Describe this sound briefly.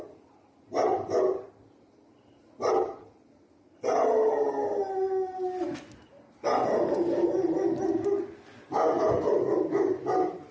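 A dog barking in short bouts.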